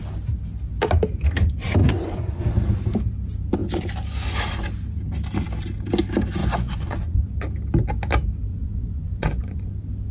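A desk drawer being opened by hand, with one sharp knock about one and a half seconds in, followed by light clicks and paper rustling as a folded printed menu card is handled.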